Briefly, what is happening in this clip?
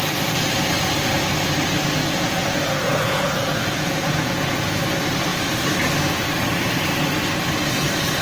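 Metal slotted spatula stirring chicken pieces and tomato sauce in a metal frying pan.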